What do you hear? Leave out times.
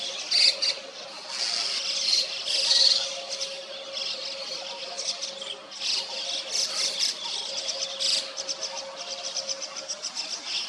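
A flock of white-cheeked starlings calling together: a noisy, continuous, overlapping chatter of short scratchy high notes, with louder flurries now and then.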